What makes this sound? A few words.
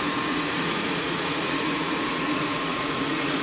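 robot vacuum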